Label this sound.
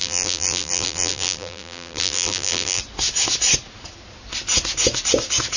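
air blower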